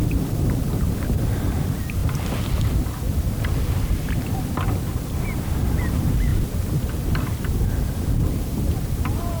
Quilotoa Volcano, Ecuador - Caiaque na cratera do Quilotoa - Kayak in the crater of Quilotoa
Volta de caiaque na cratera do Vulcão Quilotoa, Equador.
Kayak back in the crater of Quilotoa Volcano, Ecuador.
Gravador Tascam DR-05.
Tascam recorder DR-05.
11 April 2019, ~13:00